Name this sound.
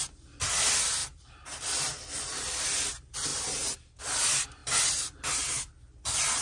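powder rubbing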